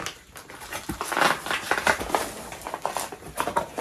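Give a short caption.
Packaging of a diamond painting kit being opened by hand.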